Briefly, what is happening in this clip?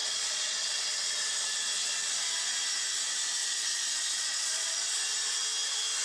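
Track saw starting up.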